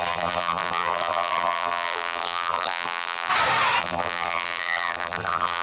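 Basketball dribbled hard on a gym floor during a game, with spectators' voices and shouting all through and one long held call about half a second in.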